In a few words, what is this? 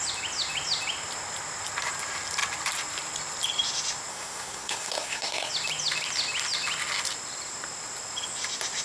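raccoon chewing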